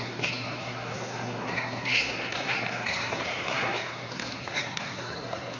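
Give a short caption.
Table tennis rally.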